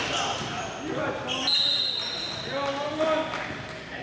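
Spectators' voices and calls in a large, echoing gym, with a basketball bouncing on the hardwood floor and a short high squeal about two seconds in.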